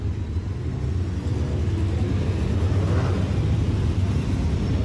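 Several Brisca F2 stock car engines running hard as the cars race past, a dense low rumble that grows louder about one and a half seconds in, with one engine revving up near the end.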